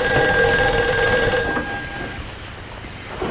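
Telephone bell ringing: one steady ring of about two and a half seconds that stops, then a pause before the next ring begins at the end.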